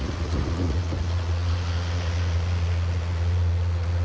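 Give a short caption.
A vehicle engine idling with a steady low hum.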